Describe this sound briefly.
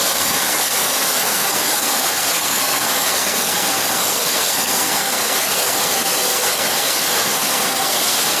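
Rice combine harvester running steadily: an engine drone under a constant high hiss.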